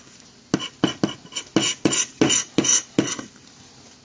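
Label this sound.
lottery ticket scratching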